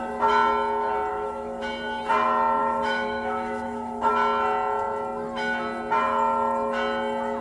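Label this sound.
church bell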